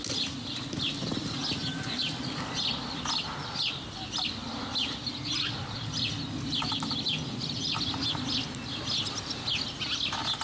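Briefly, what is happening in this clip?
Outdoor ambience.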